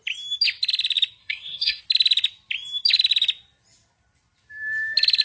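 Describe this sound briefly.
A female tailorbird (prenjak) singing.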